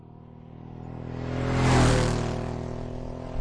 sounds of triumph bonneville speedmaster motorcycle stereo
various sounds of a bonneville speedmaster motorcycle
bonneville, motorcycle, speedmaster